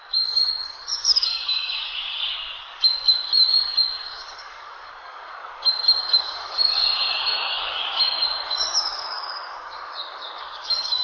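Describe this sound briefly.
Birds chirping and singing in repeated short, high-pitched phrases, over a steady soft rushing background noise.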